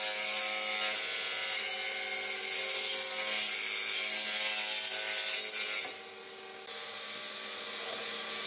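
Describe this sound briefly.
An electric woodworking power tool running steadily and working wood.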